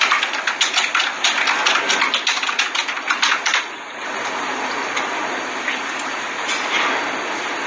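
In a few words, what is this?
computer keyboard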